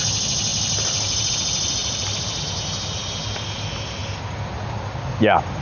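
Steady, high-pitched chorus of insects chirring, which cuts off suddenly about three-quarters of the way through.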